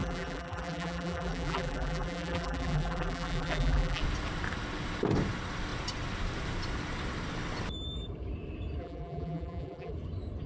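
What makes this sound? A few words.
car door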